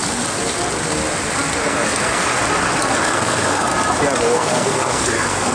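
Jerk chicken sizzling over open flames in a jerk pan, a steady hiss with the fire crackling.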